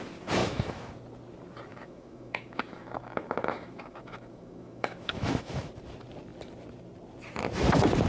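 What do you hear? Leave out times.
Paper rustling and handling of a large picture book as its pages are shown and turned: a few soft swishes, with scattered small clicks and knocks.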